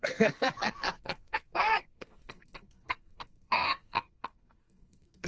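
A man laughing hard in a long run of short, quick bursts, with a louder burst near the end.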